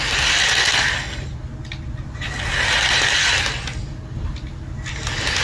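Motor and gear whir of an Athearn HO-scale SW1000 model diesel locomotive without a sound decoder, running along the track. The whir swells and fades three times, about two and a half seconds apart.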